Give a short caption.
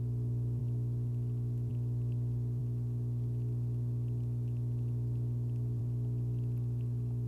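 Steady low electrical hum with overtones, unchanging in pitch and loudness.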